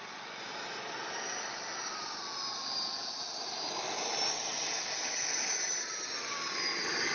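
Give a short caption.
Model jet's turbine engine running, a high whine that rises and falls in pitch several times as the throttle is worked, over a loud rushing exhaust noise.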